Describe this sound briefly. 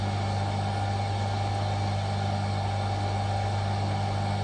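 Steady low hum with a thin, steady higher tone over a faint hiss, unchanging throughout; the desoldering work itself is not heard.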